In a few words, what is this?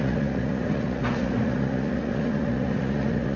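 machinery hum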